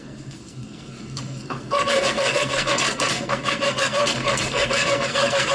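Wire whisk beating fast against a metal saucepan with a faint metallic ring, starting about two seconds in: a flour-and-water slurry being whisked into boiling liquid to thicken it.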